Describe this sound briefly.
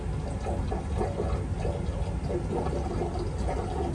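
Cooling water gurgling and trickling through a reflux condenser's rubber hoses, in short uneven blips over a steady low rush of fume-hood air.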